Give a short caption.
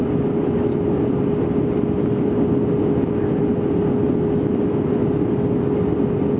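Steady cabin noise inside an Airbus A320 on its descent to land: engine and airflow roar heard through the cabin, with a steady hum running through it.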